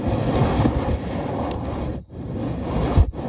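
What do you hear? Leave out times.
Scraping and rubbing of a toy elevator car being moved through its shaft by hand and string, with scattered knocks.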